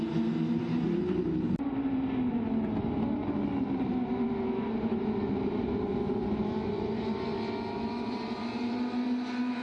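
Several racing hatchback engines running hard together, their notes overlapping and rising and falling as the cars go through the corners. The sound changes abruptly about one and a half seconds in.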